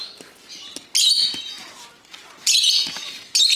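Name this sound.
parrot chick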